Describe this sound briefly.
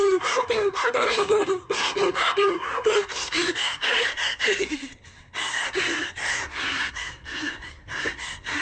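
A person gasping in rapid, panicked breaths.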